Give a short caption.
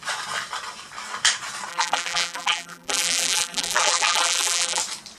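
Small product packaging being handled and unpacked.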